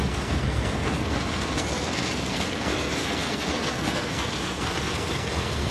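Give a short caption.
Empty stanchion timber wagons of a freight train rolling past close by, wheels clicking steadily over the rail joints under a continuous rumble.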